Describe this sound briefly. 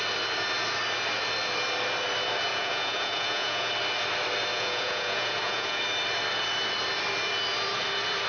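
Mebor horizontal band sawmill cutting lengthwise through a log: a steady, unbroken rasping hiss of the band blade in the wood, with a steady whine from the running machine.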